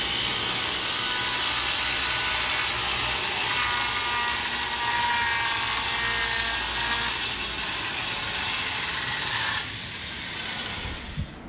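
Power saw cutting fiber-cement (Hardie) siding board, a loud steady cutting noise with a faint wavering whine, dropping off about nine and a half seconds in.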